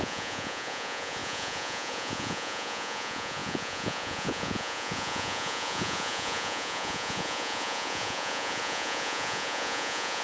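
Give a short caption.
Steady rushing of sea surf, with wind buffeting the microphone in short low thumps now and then.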